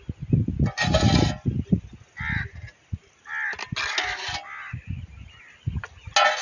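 Several harsh animal calls, over an uneven low rumble.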